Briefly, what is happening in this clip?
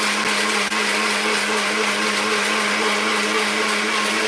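Electric blender running steadily, blending pomegranate seeds, lemon and ginger with water.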